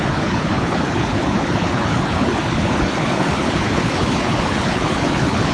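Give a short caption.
Fast-flowing river rushing over rocks in whitewater rapids, a steady, even noise.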